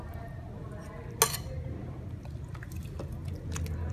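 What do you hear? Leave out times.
Metal spoon clinking against a ceramic soup bowl and moving through the broth.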